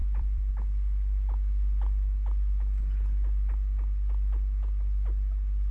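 Pet chinchilla chirping: short, quick chirps that each fall in pitch, about three a second in an uneven run. This is the happy, contented chirp she gives when sat with and given scratches and attention. A steady low hum runs underneath.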